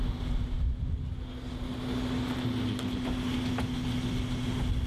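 A steady mechanical hum over a low rumble, with a couple of faint clicks about three seconds in.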